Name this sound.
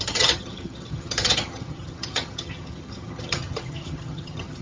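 clock knob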